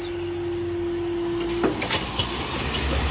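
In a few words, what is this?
level crossing barrier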